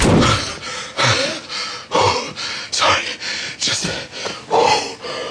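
A man breathing hard and gasping, short heavy breaths about once a second, out of breath and a little lightheaded from hurrying.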